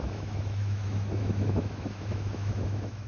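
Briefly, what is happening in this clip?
Power catamaran underway: wind buffeting the microphone and water rushing past the hull and wake over a steady low engine hum.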